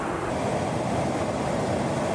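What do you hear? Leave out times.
Steady rushing roar of jet aircraft noise in flight, with no distinct tones.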